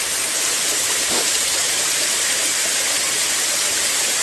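Water spilling over a small concrete weir and splashing into a shallow pool below, a steady rushing sound.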